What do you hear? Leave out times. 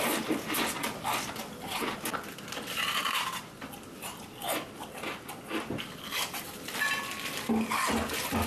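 Ice being bitten, cracked and crunched close to the mouth: a thin bowl-shaped shell of frozen ice breaking into pieces, with irregular sharp cracks and crunches throughout.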